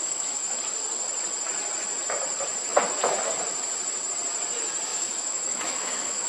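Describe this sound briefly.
Steady, shrill insect chorus with one unbroken high tone, a few brief sharp sounds breaking in.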